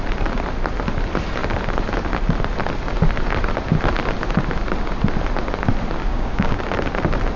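Light rain: many small drops landing at irregular moments, a dense scatter of ticks over a soft steady hiss.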